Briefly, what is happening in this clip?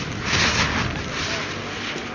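Slalom skis hissing as their edges carve across hard snow, in two louder swells early in the run.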